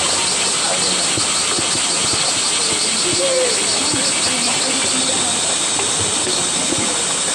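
Steady chorus of insects, a continuous high buzzing chirr that holds an even level throughout.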